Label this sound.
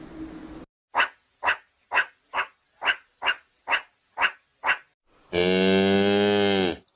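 cow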